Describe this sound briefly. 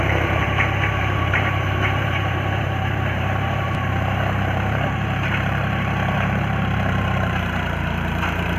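John Deere tractor's diesel engine running steadily as it pulls a tillage implement through the soil.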